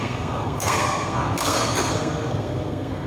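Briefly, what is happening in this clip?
Badminton racket strikes on a shuttlecock during a singles rally.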